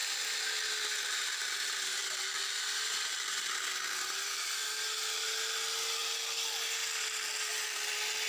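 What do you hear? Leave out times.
Electric chainsaw with a 16-inch bar running without a break and cutting into a block of wood, its motor whine dipping slightly in pitch now and then as the chain bites.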